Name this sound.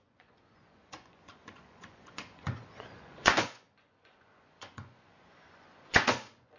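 nail gun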